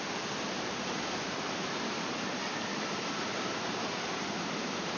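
Steady rush of water as waves churn and splash across the shallow end of an artificial wave pool.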